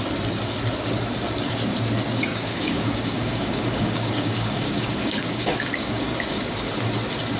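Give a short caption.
Brinjal wedges, green turkey berries, tomato and green chilli sizzling steadily in hot oil in a kadai, with scattered small crackles and pops.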